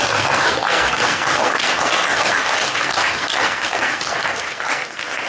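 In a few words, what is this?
audience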